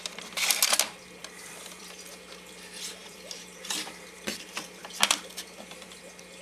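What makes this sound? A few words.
film cartridge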